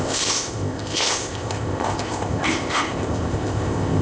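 Kitchen knife chopping a carrot on a plastic chopping board: a handful of separate knocks and scrapes of the blade on the board, over a low steady hum.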